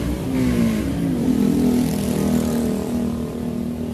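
A motor engine speeds up, rising in pitch for about a second, then runs at a steady pitch, loudest in the middle and easing off slightly near the end.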